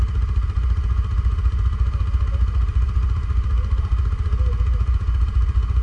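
Stels Guepard 850 ATV engine running steadily with a dense, even low rumble.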